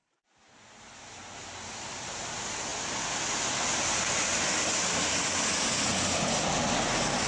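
Rushing noise of a passing vehicle, building gradually from silence over about five seconds and fading near the end.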